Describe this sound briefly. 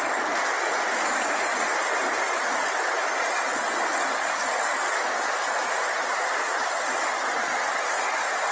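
Heavy rain falling on grass and leaves, a steady hiss with no let-up.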